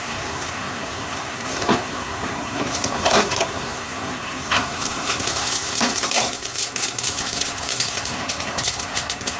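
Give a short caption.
Spaghetti frying in an oiled nonstick frying pan over a gas burner.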